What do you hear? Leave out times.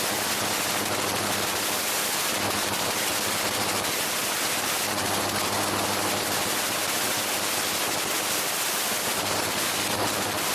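Gyroplane in flight: loud wind rushing over the microphone, with the steady drone of the engine and propeller showing through underneath.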